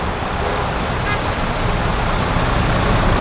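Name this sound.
road traffic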